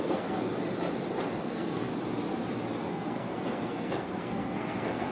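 Electric commuter train running through a station: a steady rumble of wheels on rails, with a thin high squeal over it that fades out a little past halfway.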